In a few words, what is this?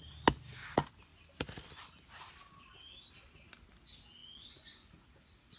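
knocking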